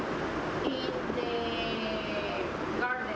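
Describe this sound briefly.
Students' voices overlapping in a classroom, several speaking at once.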